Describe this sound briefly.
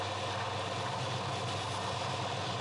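Bench belt-and-disc sander with a 100 × 914 mm belt running steadily, its motor humming under the hiss of a wooden piece being sanded on the abrasive belt.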